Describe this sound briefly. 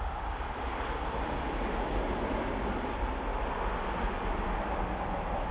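Airliner engines running loud and steady, with strong wind buffeting the microphone in a heavy low rumble.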